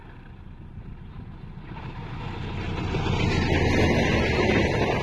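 Diesel-electric locomotive hauling a passenger train approaching at speed and passing close by, its rumble swelling steadily and becoming loud about three seconds in as the locomotive goes by, then the rush of the coaches running past.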